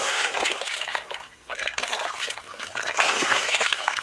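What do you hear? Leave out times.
Rubber boots squelching and sloshing through thick wet mud and muddy water, with many small splashes and sucking smacks.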